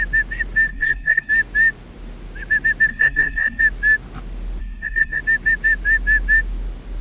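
Three runs of short whistled notes, each note rising and falling, about five a second; each run lasts under two seconds, with a pause of about a second between runs.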